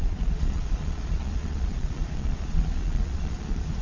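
Steady low rumble of background noise with faint hiss, no clear events.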